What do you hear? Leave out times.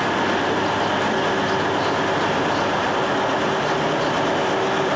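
High Speed Train's Class 43 diesel power cars running as the train creeps slowly along the platform: a steady, loud engine drone with a constant hum.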